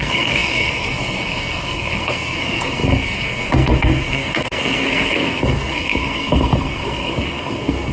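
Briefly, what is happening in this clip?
Hot water sizzling on rice toasted in butter and oil in a pot.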